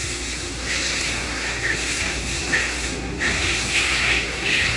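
The O-ring piston of a Quincy QMB-25 compressor's air inlet valve is being pushed in and out of its bore by hand. It gives a series of short rubbing hisses, about one a second, as the valve is checked for free, proper movement.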